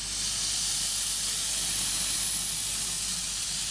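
Steam locomotive blowing off steam low at its cylinders, most likely through the cylinder drain cocks: a loud, steady hiss that swells up within the first half second and then holds.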